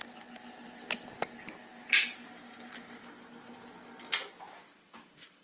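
Smith-Corona Coronet Electric 12 electric typewriter with its motor humming steadily, a few light clicks, and two loud mechanical clacks, the first about one and a half seconds in and the second about four seconds in. The hum stops about four and a half seconds in.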